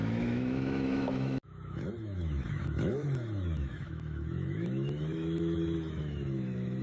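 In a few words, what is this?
motorcycle engine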